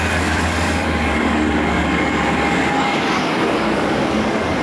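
Great Western Railway Class 800 intercity train moving along the platform: a steady rumble of wheels and running gear, with faint whining tones over it.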